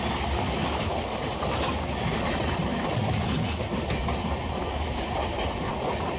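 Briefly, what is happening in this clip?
Wheels of the Dhauli Express passenger coach clattering over rail joints and points, heard from the open door of the moving coach. A steady rumble runs throughout.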